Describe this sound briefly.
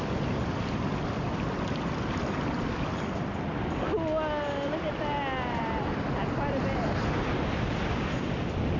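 Ocean surf washing in around the feet in the shallows, rising and falling in surges as each wave runs up and drains back.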